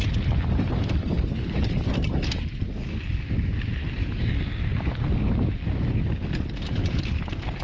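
Heavy wind rumble on the microphone while riding a mountain bike down a rough dirt trail, with bursts of metallic clatter from the chain slapping the bare chainstay, whose protector has been left off.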